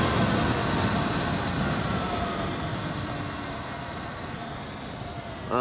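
Wind rush and tyre noise from a Sur-Ron electric dirt bike at speed, with a faint electric-motor whine that falls in pitch as the bike slows down; everything gradually gets quieter.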